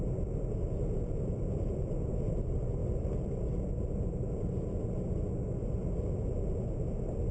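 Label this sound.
car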